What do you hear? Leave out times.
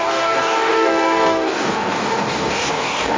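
CSX freight train locomotive sounding two long blasts of its chime horn.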